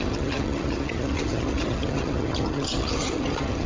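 Close-up chewing and biting of food: a run of short wet mouth clicks and crunches, with a sharper crunch about three seconds in.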